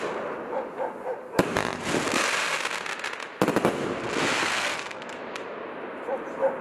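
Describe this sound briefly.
25 mm firework cake firing.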